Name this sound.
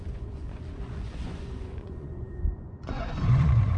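outboard motor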